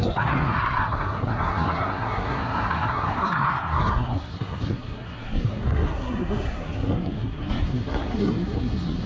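Wind buffeting the kiteboarder's action-camera microphone while the kiteboard cuts through choppy water, with spray hissing. The spray hiss drops out about halfway through, leaving the wind rumble and an occasional thump of water.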